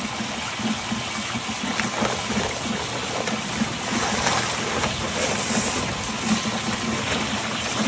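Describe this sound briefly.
Water spraying from a pistol-grip garden hose nozzle onto wet sand in a sluice processor's screen tray: a steady hiss and patter over a low hum.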